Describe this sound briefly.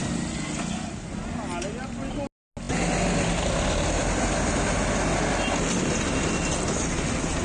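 Tractor diesel engines running steadily, with people talking over them.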